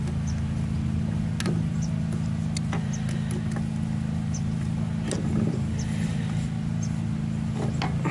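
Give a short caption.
Scattered light metallic clicks and taps of a wrench working a mounting bolt on a tractor's diesel injection pump, over a steady low hum.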